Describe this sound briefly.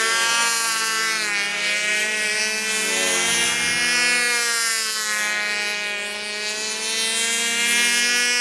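Small glow engine of a control-line Brodak Ringmaster model plane, an OS .25 LA, running steadily in flight.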